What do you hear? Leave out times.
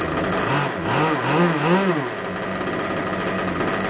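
Zenoah two-stroke gas RC boat engine running on the bench while being bench-tuned, well short of full RPM. Its throttle is blipped in short groups several times, the revs rising and dropping straight back each time.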